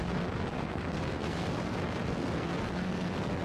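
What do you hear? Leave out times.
Camera drone's electric motors and propellers buzzing steadily, the pitch wavering and stepping up and down as the craft flies, over a rush of wind on the microphone.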